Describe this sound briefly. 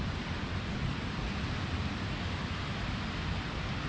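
Steady rushing noise of sea surf and wind, even throughout with no distinct events.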